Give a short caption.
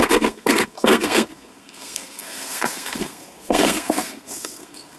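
A metal-bladed scraper scraping and knocking on the board of a steam wax melter, pushing soft wax residue off into a tray: a run of short scrapes and clicks.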